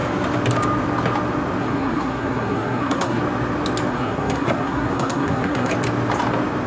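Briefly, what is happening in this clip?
Soft, irregular clicking of typing on a computer keyboard, over a steady low hum.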